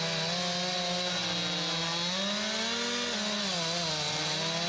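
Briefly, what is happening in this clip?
Two-stroke chainsaw running at high revs while carving into wood. Its engine note dips and recovers again and again as the chain bites into the wood and is eased off.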